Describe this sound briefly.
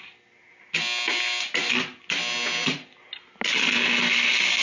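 Stick (arc) welder with a 6013 electrode striking an arc to run a test bead.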